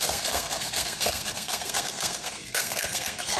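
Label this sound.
foam beads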